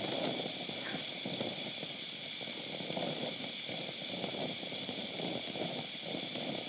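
Oxyacetylene welding torch flame burning steadily, a continuous hiss with a flickering low rush, as it reheats a steel tube to re-melt the weld pool at a restart.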